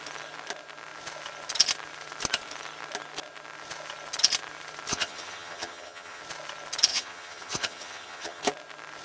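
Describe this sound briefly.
Homemade drawing machine at work: its small electric motor hums steadily while the wooden-stick linkage holding the pencil clicks and rattles.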